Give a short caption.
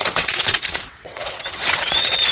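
Aluminium foil crinkling and crackling as fingers peel a foil wrapping open.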